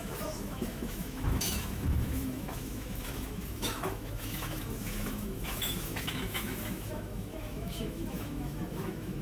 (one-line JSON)
{"title": "Severodvinsk, Russia - shop TSIRKULNY", "date": "2013-01-06 16:06:00", "description": "shop TSIRKULNY.\nМагазин \"Циркульный\", атмосфера.", "latitude": "64.55", "longitude": "39.78", "altitude": "8", "timezone": "Europe/Moscow"}